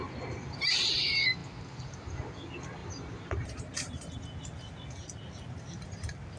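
A single harsh, raspy animal call about half a second in, lasting under a second. It comes after a faint call falling in pitch at the start, and a sharp tick follows a few seconds later.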